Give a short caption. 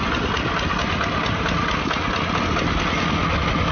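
Kubota tractor's diesel engine running steadily under plowing load, with a dense, even knock from its firing.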